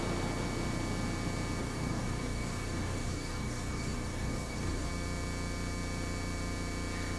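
Steady low electrical hum with hiss, typical of an old off-air VHS recording.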